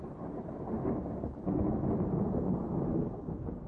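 A low rumbling noise, building louder after about a second and easing off near the end.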